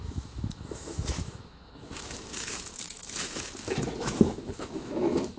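Plastic packaging crinkling and rustling in irregular bursts as bagged items are handled, getting busier about one and a half seconds in.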